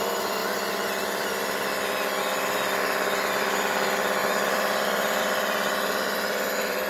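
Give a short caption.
Radio-controlled model truck, loaded, running through mud.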